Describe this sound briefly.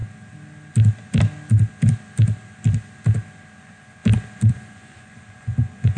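Typing on a computer keyboard.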